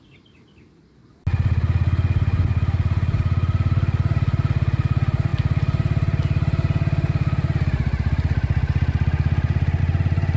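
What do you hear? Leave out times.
A few faint bird chirps over near-quiet.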